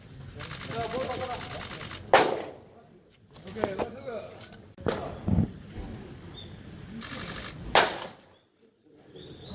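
Pitched baseballs smacking into a catcher's mitt: two sharp pops about five and a half seconds apart, with voices in between.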